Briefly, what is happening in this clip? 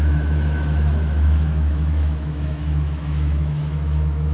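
Antonov An-225 Mriya's six turbofan engines droning overhead in a low fly-past: a heavy, steady rumble with a whine that slides slowly down in pitch as the aircraft passes.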